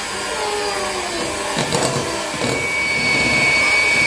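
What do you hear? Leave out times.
Electric hand mixer running steadily, its beaters creaming butter with eggs and sugar in a large bowl.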